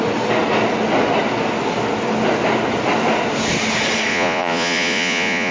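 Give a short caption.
Kintetsu commuter electric train pulling out of the platform: its motors give a whine that rises in pitch as it accelerates, and the sound swells as the cars pass.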